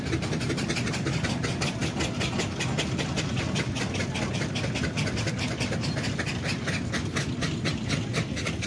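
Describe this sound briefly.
Steam traction engines working hard under a heavy load, their exhaust beats coming fast and even over a low engine rumble.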